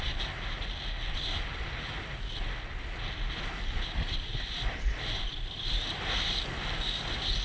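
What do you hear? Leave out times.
Wind rushing over the microphone of a camera carried on a horse moving fast across a field, with a steady rumble and frequent thuds from the hooves and the ride.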